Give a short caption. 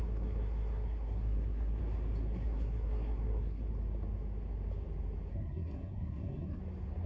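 Bus engine and road noise heard from inside the moving bus: a steady low rumble, the engine note changing pitch now and then.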